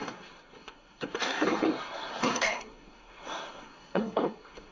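Kitchen handling sounds: a plastic jug and things on the counter being moved. There is a longer rustling stretch about a second in and a few sharp knocks near the end.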